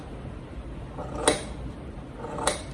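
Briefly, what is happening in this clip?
Scissors snipping construction paper.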